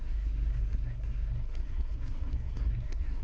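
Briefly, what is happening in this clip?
A jeep's engine and drivetrain running with a loud, steady low rumble, heard from inside the cabin as it drives over a rough dirt track.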